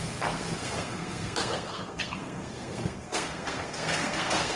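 Wire whisk beating pakora batter in a stainless steel bowl, with irregular clinks and scrapes of the metal whisk against the bowl.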